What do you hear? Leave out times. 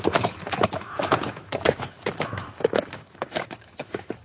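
A horse trotting, drawing a two-wheeled gig.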